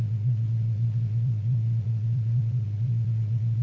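A steady low hum, one unchanging tone that neither rises nor falls.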